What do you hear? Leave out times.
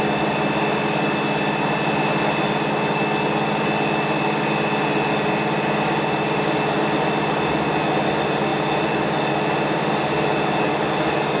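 Wright StreetLite single-deck bus heard from inside its saloon near the rear: engine and drivetrain running steadily, a constant hum with a steady whine above it.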